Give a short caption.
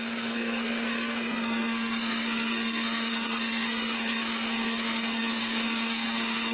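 Electric mixer motor running steadily with a humming whir as it beats instant coffee, sugar and hot water into whipped coffee cream.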